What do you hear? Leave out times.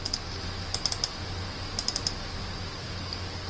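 Computer mouse clicking: single clicks and quick runs of double-clicks, over a steady low electrical hum and hiss from the recording.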